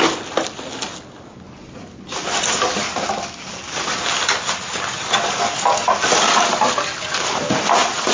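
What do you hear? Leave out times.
Plastic packing and bubble wrap rustling and crinkling as they are cut and pulled loose from a 3D printer, with scattered clicks and knocks.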